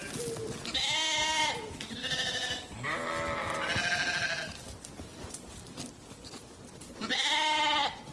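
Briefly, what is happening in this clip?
A flock of sheep bleating.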